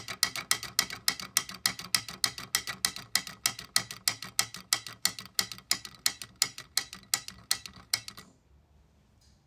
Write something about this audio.
Sound effects > Objects / House appliances
Talking Teeth Novelty Toy 2
Novelty Talking Teeth. Sometimes known as "Laughing Teeth". The ubiquitous wind-up chattering novelty toy. This is the sound of the teeth being wound up and then set down on a wooden desktop to yammer away.
mechanism, wind-up